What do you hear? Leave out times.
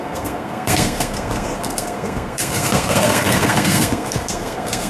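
Cardboard cases of trading-card boxes being opened and handled by hand: wrapping and cardboard rustling and scraping, with scattered sharp knocks as the cases are tipped and the boxes inside are pulled out and set down.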